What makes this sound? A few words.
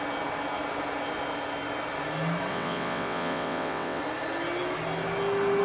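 CNC router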